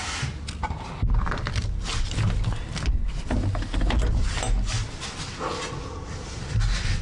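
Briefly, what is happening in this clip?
Steel gear shafts of a Honda Prelude manual transmission clinking and knocking against each other and the case as the gear stacks are worked loose and lifted out, with irregular metallic clicks and handling knocks throughout.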